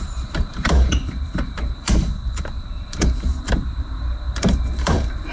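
A few sharp knocks and clicks of handling, the loudest two about a half and two seconds in and another near the end, with lighter taps between, over a faint steady high-pitched whine.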